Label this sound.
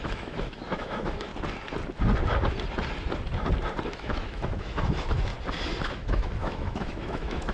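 treadmill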